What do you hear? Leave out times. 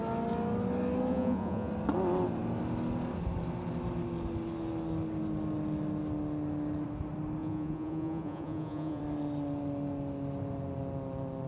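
BMW E36 M3 straight-six engine heard from inside the cabin, its revs climbing and dropping several times with throttle and shifts.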